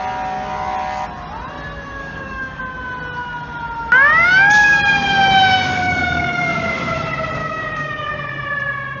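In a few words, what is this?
fire truck siren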